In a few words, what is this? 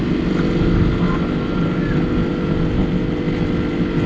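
hum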